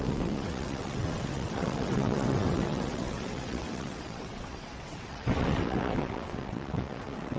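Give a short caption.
Rain falling steadily with thunder.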